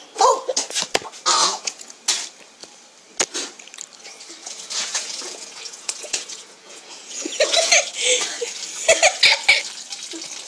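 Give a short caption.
Short bursts of boys' laughing and coughing, with a few sharp clicks in between.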